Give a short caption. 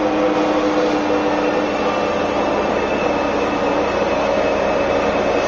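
Inside an LPG-fuelled Heuliez GX317 city bus under way.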